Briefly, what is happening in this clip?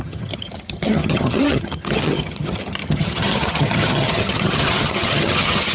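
Handling noise of a red plastic petrol tank and its fuel line: long spells of rattling, clicking and scraping with a few sharp knocks.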